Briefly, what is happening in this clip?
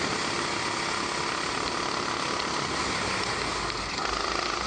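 Rental go-kart's 270cc four-stroke Honda single-cylinder engine, heard from on board, running hard at speed. Its pitch rises and falls as the throttle is opened and lifted through the corners, with a few brief dips in loudness.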